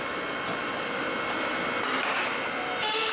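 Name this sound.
motor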